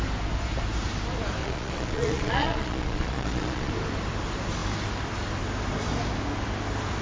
Lively corner of Raglan and Cope St, recorded with Zoom pro mic
New South Wales, Australia, 10 July, 22:20